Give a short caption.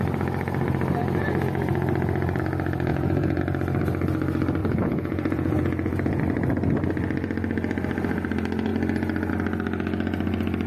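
Riverboat engine running steadily under way, heard on board, with a low even drone and hiss of water and wind.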